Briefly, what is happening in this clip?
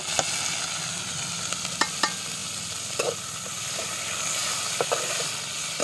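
Sliced onion and garlic sizzling in hot oil in a metal karahi.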